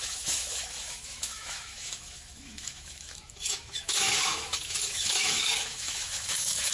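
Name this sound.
water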